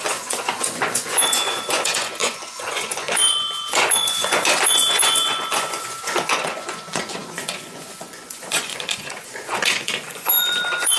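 Puppies pawing and nosing a child's toy piano, sounding single notes about half a dozen times; each note rings on for a second or more, over a busy patter of knocks and scuffles.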